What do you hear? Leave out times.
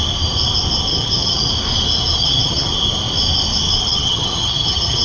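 Insects shrilling and chirping steadily in the night.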